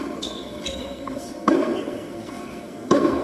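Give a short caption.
Tennis ball struck by rackets and bouncing on a hard court during a baseline warm-up rally.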